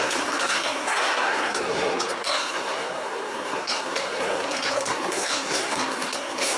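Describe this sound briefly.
Clicking and clanking of metal fittings as a gas cylinder's pressure regulator and hose connection are handled and adjusted.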